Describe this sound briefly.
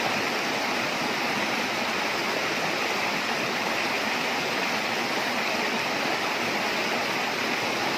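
Small rocky stream rushing steadily over stones and little cascades.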